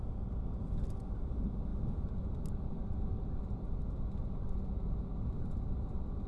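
Renfe Alvia free-gauge train running at about 140 km/h, a steady loud rumble of the running gear on the rails heard from inside the carriage, with a few faint clicks.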